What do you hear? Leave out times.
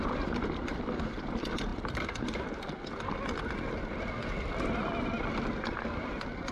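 Mountain bike riding down a rough forest trail: tyres rolling over gravel with a steady low rumble, and the bike clicking and rattling over bumps all the way.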